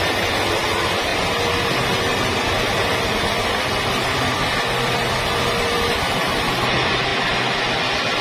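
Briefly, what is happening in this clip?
Band sawmill running, its blade cutting lengthwise through a teak log: a steady, unbroken hiss of saw and wood.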